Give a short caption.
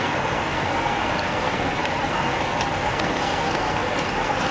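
Steady cabin noise inside a Boeing 747 on final approach, from the jet engines and the airflow past the fuselage.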